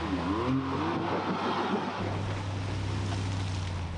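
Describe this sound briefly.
Off-road vehicle's engine running steadily.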